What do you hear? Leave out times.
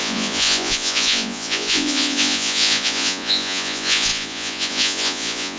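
Puppies moving about on newspaper in a wire pen: irregular taps, scratches and rustles.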